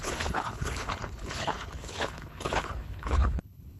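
Footsteps on a dry dirt trail through grass, about two steps a second, over a low rumble, with one louder knock near the end before the sound cuts off suddenly.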